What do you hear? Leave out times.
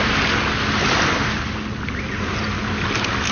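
Wind gusting over the microphone and waves washing along the shore.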